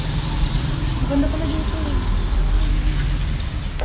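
A steady low rumble, with a faint voice heard briefly between about one and two and a half seconds in.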